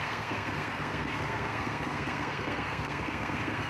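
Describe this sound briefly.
Concert-hall audience applauding steadily.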